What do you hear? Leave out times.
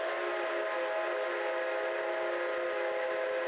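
Steam locomotive C61 20's whistle giving a long farewell blast to a departing train. Higher, fainter whistle tones come first.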